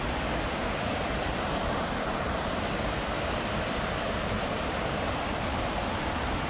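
Steady rushing water of a waterfall, an even unbroken noise with no changes.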